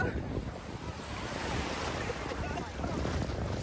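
Small sea waves washing onto a sandy shore, with wind buffeting the microphone as a steady low rumble.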